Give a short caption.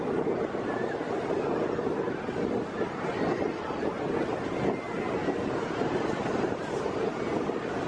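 Giant Dipper wooden roller coaster train running along its wooden track: a steady, loud rush of wheels on rails.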